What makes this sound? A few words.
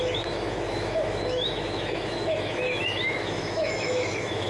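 birds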